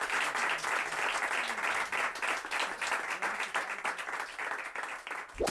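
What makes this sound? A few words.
applause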